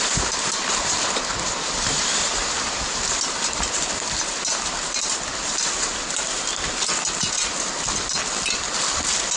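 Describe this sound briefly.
Footsteps crunching and rustling through dry leaves and undergrowth while walking down a slope: an irregular patter of crackles and snaps over a steady hiss.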